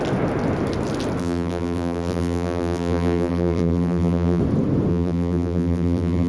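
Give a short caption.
Steady rain.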